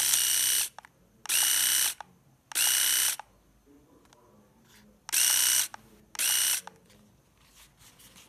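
Philips AquaTouch S1223 rotary electric shaver, its pop-up trimmer raised, switched on and off five times. Each run lasts under a second with an even motor buzz, starting and stopping abruptly.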